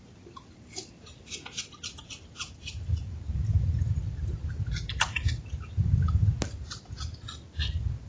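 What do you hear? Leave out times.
Raccoon chewing popcorn.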